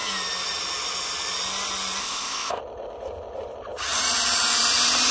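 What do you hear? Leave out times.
Electric motors of a Huina remote-control excavator whining as it moves.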